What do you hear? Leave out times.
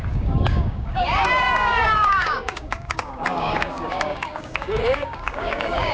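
Baseball spectators talking and calling out.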